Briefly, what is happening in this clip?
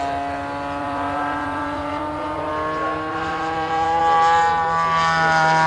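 A quarter-scale Yak 54 RC plane's CRRC Pro GF26i 26cc single-cylinder two-stroke petrol engine running in flight. Its note rises and falls in pitch and loudness several times as the plane manoeuvres overhead.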